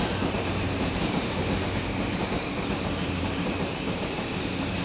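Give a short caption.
Electric train noise at a station: a steady low hum under a broad running noise that swells and eases, with a few faint rail clicks.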